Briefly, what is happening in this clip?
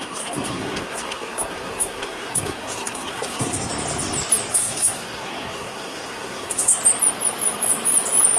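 Cloud-forest ambience: a steady rushing like running water under scattered high-pitched bird chirps and sharp ticks.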